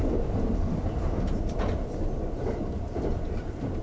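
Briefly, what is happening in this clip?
Running noise of the limited express Thunderbird electric train at speed.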